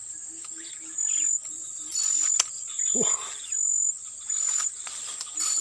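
Insects chirping in short high-pitched pulses about once a second. A faint low pulsing call, about four notes a second, comes and goes, and a short sound falling in pitch comes about three seconds in.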